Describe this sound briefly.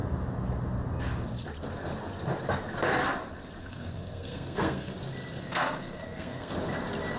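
Restaurant kitchen work: water running steadily under repeated sharp clatters and knocks of dishes and utensils.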